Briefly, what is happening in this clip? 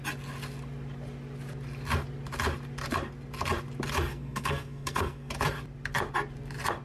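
Kitchen knife chopping green onions on a wooden cutting board.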